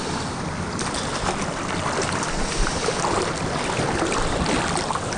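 Shallow mountain creek rushing steadily over rocks, with a few faint ticks mixed in.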